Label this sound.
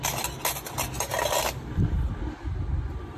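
metal tools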